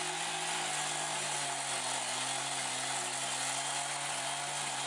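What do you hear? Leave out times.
Two-stroke petrol rail cut-off saw running at full speed, its abrasive disc grinding through a steel rail with a steady high hiss.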